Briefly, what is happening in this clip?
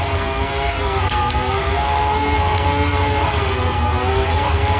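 A low hum under a droning tone of several pitches that slowly rises and falls throughout.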